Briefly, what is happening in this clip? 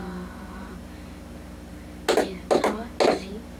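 Two people clapping a written rhythm together in a small room.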